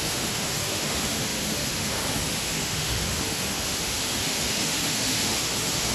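Automatic tunnel car wash running: water jets spraying and spinning cloth brushes, a steady rushing hiss. A brief, sharper hiss comes in near the end.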